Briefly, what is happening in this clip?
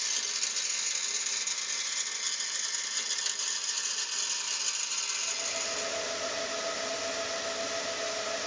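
Metal-cutting band saw running and cutting through a thin welded metal plate.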